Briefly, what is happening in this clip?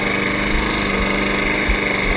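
Walk-behind gas lawn mower's small engine running steadily while it cuts grass, one even unbroken note, with a few brief sharp ticks over it.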